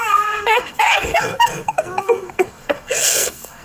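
A young child giggling and laughing in short bursts, with a breathy burst about three seconds in.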